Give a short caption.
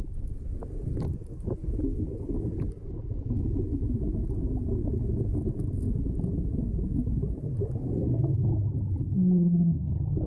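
Muffled, rumbling underwater noise of a free diver moving through the water and working at the rock, picked up underwater.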